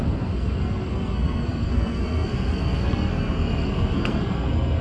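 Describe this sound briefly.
Steady low rumble of outdoor vehicle and traffic noise.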